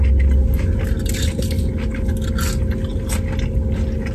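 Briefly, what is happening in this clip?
Close-up chewing and biting of breaded fried chicken tenders and french fries, with many small crunchy clicks over a steady low hum.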